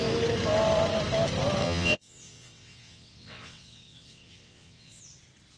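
A group of people singing together with long held notes, cut off abruptly a little over one and a half seconds in. After it, faint bird chirps.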